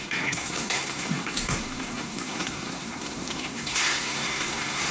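Eggs frying in oil in a pan, a steady sizzle with a few sharp taps and clicks. The sizzle grows louder about four seconds in, as another egg is cracked into the hot pan.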